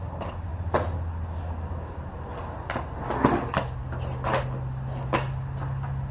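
Skateboard rolling over a concrete driveway: a steady low rumble broken by a handful of sharp clacks and knocks.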